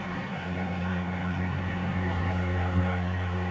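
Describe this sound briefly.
Steady electrical mains hum in the recording, a low constant buzz.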